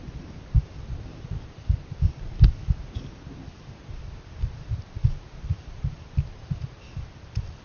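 Dull, irregular low thumps, about two a second, from footsteps and jolts reaching a body-worn action camera as the hiker climbs over sandstone. A sharper single knock comes about two seconds in.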